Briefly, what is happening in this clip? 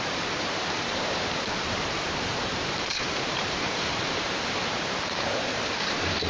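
Steady hiss from a nest camera's microphone, broken by a few sharp knocks and rubs as a gloved hand handles the camera.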